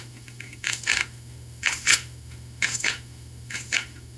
Sound effects > Objects / House appliances
FOLYProp-Samsung Galaxy Smartphone, CU Spray Bottle, Pull Trigger, No Water Nicholas Judy TDC
A spray bottle trigger being pulled. No water.